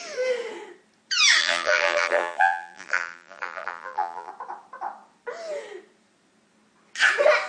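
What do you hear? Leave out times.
A toddler and a woman laughing hard together in repeated bursts, with brief pauses between the fits.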